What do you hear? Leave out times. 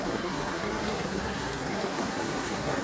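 HobbyKing Skipper RC waterplane's electric motor and propeller running steadily in flight, heard from a small camera mounted on the plane. It makes a dense, even drone with a faint steady hum underneath.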